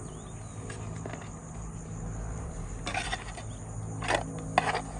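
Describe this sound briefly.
Crickets chirring steadily.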